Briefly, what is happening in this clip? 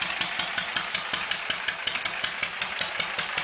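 1978 Harley-Davidson Shovelhead V-twin running steadily at idle with a regular pulsing beat, the engine brought back to life after six years boxed up.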